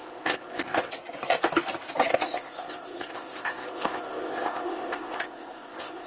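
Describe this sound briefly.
Plastic toy belts and gadgets clattering and knocking as they are set and shuffled into a cardboard box: irregular clicks and knocks throughout, over a faint steady hum.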